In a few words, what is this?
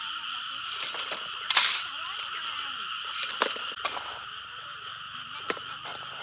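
knocks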